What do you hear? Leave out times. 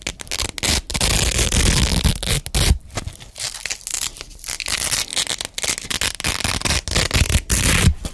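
Velcro hook-and-loop pads being pressed together and peeled apart close to the microphone.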